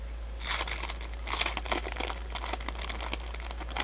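A baseball card pack's wrapper crinkling and the cards rustling as they are handled, in a few irregular spurts, over a steady low hum.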